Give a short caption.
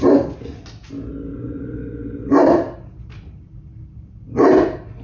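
Great Pyrenees alarm-barking as a guard dog: a quick run of five barks.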